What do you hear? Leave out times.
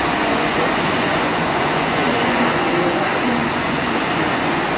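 Excavators working a dirt pit, a Caterpillar 325D among them: a steady diesel engine and hydraulic drone.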